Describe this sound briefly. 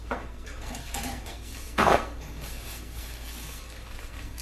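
Paper towel rustling and crinkling as it is handled, in a few short bursts.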